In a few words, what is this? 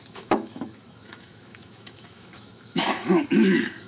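wood chopping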